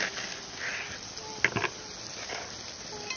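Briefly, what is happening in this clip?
Liver and vegetables sizzling as they fry in a pan.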